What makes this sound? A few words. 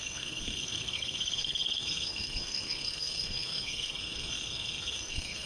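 insects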